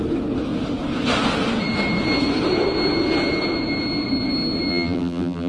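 Storm wind and heavy seas heard aboard a tanker: a steady rushing rumble, with a brief louder rush a little over a second in. A thin high whistle is held for about three seconds in the middle.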